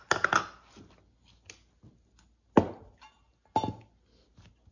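A silicone pastry mat being flapped out and slapped down on a kitchen counter, then a ball of bagel dough thumped onto it. There is a quick flurry of slaps near the start, then two heavier thuds about a second apart, the first the loudest.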